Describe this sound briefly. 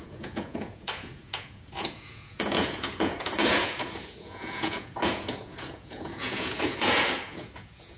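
Hand screwdriver tightening screws into a front licence-plate holder: small irregular clicks and scrapes of the screwdriver and screws.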